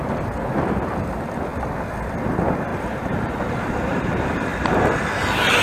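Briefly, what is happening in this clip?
Wind buffeting the microphone of a bicycle-mounted action camera while riding, an uneven low rumble, over the bike's tyre rolling on asphalt.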